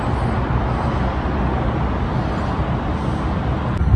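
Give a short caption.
Steady engine and outdoor traffic noise.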